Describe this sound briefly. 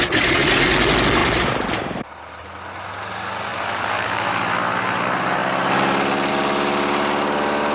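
A biplane's radial engine and propeller.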